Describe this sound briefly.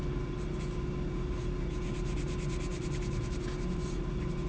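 Mechanical pencil graphite scratching on sketchbook paper in quick, repeated shading strokes, over a steady low hum.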